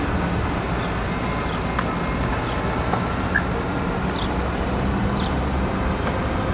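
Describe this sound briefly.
Outdoor road ambience.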